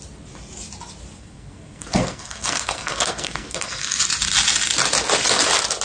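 Small plastic bag crinkling as tiny resin diamond-painting drills are poured out of it into a plastic tray, a dense crackling rattle starting about one and a half seconds in and lasting about four seconds.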